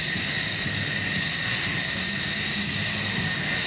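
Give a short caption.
F-16 fighter's jet engine running at ground idle: a steady high whine over a continuous rushing roar and low rumble, unchanging throughout.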